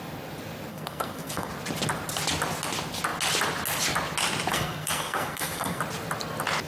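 Table tennis rally: the ball clicking sharply off the table and the rubber-covered bats in quick alternation, starting with the serve about a second in, quickening, and stopping suddenly near the end as the point finishes.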